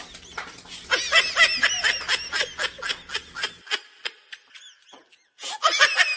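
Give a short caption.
High-pitched laughter.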